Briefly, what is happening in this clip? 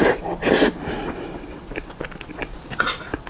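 Close-miked wet chewing of a chocolate cake covered in milk cream and chewy tapioca pearls, with irregular soft mouth clicks.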